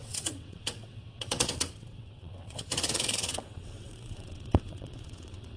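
Irregular crunching clicks and quick runs of rapid ticking, with a longer scraping burst about three seconds in, over a steady low rumble on the microphone.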